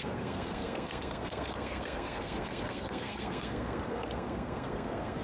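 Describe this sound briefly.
Strong wind buffeting the microphone over choppy river water, a steady rushing noise throughout.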